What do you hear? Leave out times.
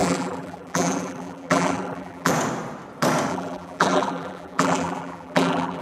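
A hammer driving a nail into a timber roof beam.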